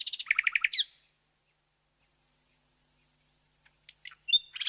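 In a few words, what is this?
nightingale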